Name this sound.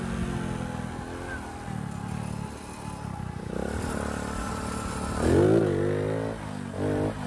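motorcycle engine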